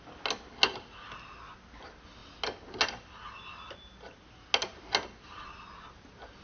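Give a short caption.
Adjustable wrench clinking on a bronze workpiece held in a lathe's four-jaw chuck.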